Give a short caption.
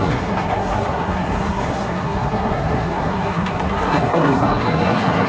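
Keio 1000 series electric train running between stations, heard inside the car: a steady hum and rolling wheel noise.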